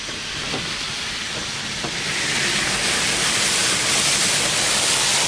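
Heavy storm rain and wind beating on a moving car, heard from inside: a loud, even hiss that builds over the first two seconds and then holds steady.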